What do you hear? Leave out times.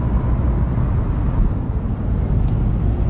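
Steady road traffic on a busy city street, a continuous low rumble of passing cars and buses.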